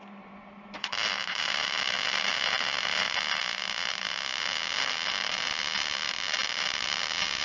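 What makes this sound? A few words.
arc welder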